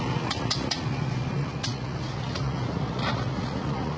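Sharp metal clicks and taps of a cooking tool on a flat-top griddle, scattered irregularly, over a steady low hum.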